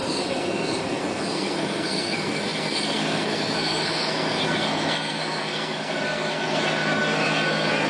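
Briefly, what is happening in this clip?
GWR Intercity Express Train (Class 800-series) passing a station.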